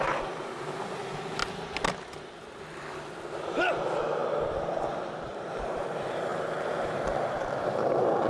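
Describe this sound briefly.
Skateboard wheels rolling over concrete, with repeated sharp clacks of the board hitting the ground as tricks are popped and landed.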